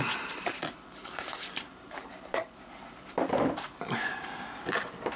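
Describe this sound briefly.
Stacks of black Cards Against Humanity cards being handled and set into a cardboard card box: irregular sharp taps and knocks, with the cards rustling and sliding against each other and the cardboard dividers.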